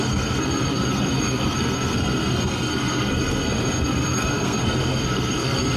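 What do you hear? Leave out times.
Cessna 340's twin turbocharged six-cylinder Continental piston engines running at low taxi power, a steady drone heard inside the cabin.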